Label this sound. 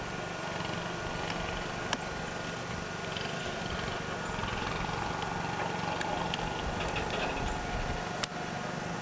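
aircraft engine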